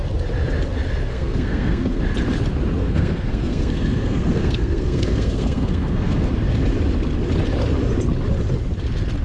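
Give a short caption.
Mountain bike ridden along a dirt cross-country trail: a steady rush of wind on the microphone and tyre noise, with scattered light knocks and rattles over bumps.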